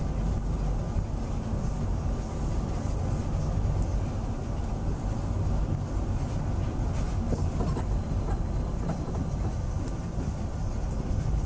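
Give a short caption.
Moscow monorail car running along its track, a steady low rumble of the moving rubber-tyred train heard from inside the car.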